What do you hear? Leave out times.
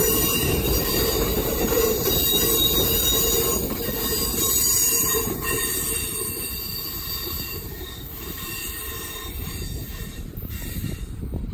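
Amtrak Superliner double-deck passenger cars rolling past close by: steel wheels rumbling on the rails with several high steady squealing tones.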